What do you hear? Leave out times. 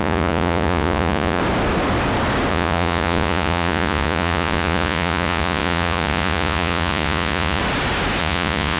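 Steady rushing wind noise over a camera mounted on a jet in formation flight.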